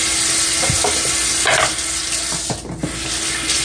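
Kitchen faucet running into a stainless steel sink as hands rinse a cloth under the stream: a steady hiss of water, with a few splashes and knocks, the loudest about one and a half seconds in, and a brief lull near the end. A faint steady hum runs underneath.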